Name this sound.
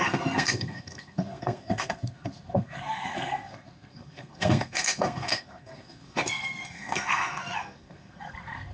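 cordless driver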